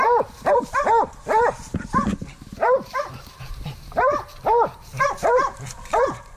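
Mountain Cur barking treed: a fast run of short chop barks, about three a second, in bursts with brief pauses. Barking treed is the sign that the dog has a squirrel up the tree.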